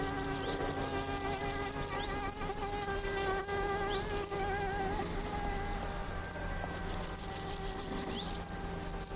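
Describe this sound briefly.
Flying insects buzzing: a steady, slightly wavering hum over a fast, high-pitched ticking.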